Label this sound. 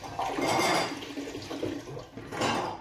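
dishwashing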